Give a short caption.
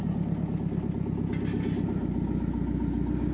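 Forklift engine running steadily while the forklift drives with a snowmobile on its forks.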